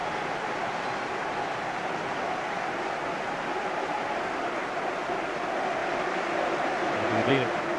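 Football stadium crowd cheering a goal, a steady, unbroken wash of many voices.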